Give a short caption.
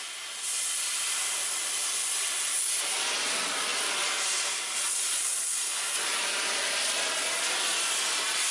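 Oxy-fuel cutting torch hissing steadily as it burns through steel plate.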